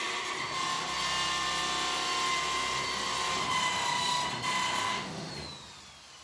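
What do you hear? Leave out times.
Hand-held power drill driving into the steel roof framing under the corrugated roof sheets.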